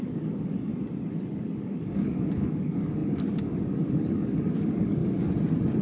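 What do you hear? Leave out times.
Airbus A320 cabin noise during the landing rollout.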